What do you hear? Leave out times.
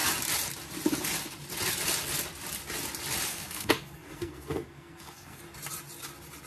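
Plastic parts of a pet water fountain being rinsed and scrubbed by gloved hands in a stainless steel sink, with water splashing and parts clattering.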